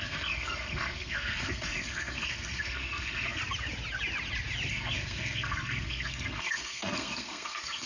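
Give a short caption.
A flock of hens clucking, many short calls overlapping.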